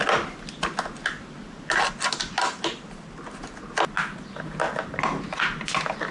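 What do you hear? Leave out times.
Phillips screwdriver driving the battery-retaining screws into the plastic body of a Dyson V8 cordless vacuum: irregular small clicks and ticks of the driver in the screw heads and of the plastic parts being handled.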